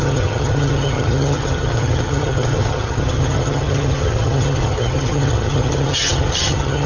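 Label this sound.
cordless drill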